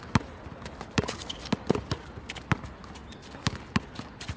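Basketball dribbled hard on an outdoor hard court: a string of sharp bounces at an uneven pace, about ten in a few seconds.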